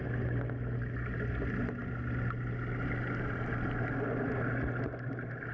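Steady low hum of a fish tank's water pump, with the rushing, bubbling noise of circulating water.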